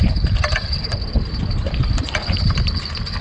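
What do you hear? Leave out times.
Wind rumbling on the microphone, with a steady high-pitched drone and a few faint clicks.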